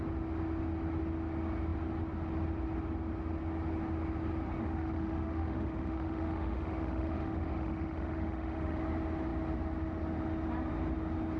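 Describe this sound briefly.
Running sound inside a JR East E531 series electric train's motor car at speed: a steady rumble of wheels on rail with a hum held at one pitch from the traction motors beneath the floor.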